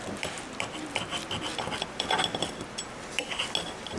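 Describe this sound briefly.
Metal knife and fork cutting through a steak on a ceramic plate: scraping strokes and several sharp clinks of metal on the plate.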